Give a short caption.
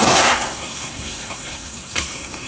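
Raw mutton liver and other offal pieces dropped by hand into a kadhai of hot masala.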